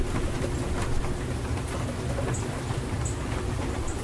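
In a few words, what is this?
rain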